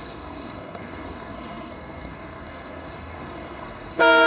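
Insects trilling on one steady high pitch over low background noise. Near the end, an Indian Railways WDM-3A (ALCO) diesel locomotive's multi-tone air horn sounds loudly as the train approaches.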